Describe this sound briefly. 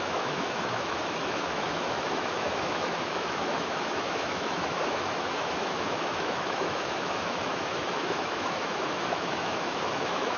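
Steady, unbroken rush of running water, even in level throughout.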